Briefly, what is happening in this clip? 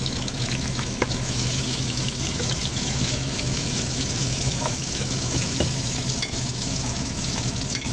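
Pork cubes frying in a pot, a steady sizzle, with a few scattered clinks and knocks of a utensil against the pot.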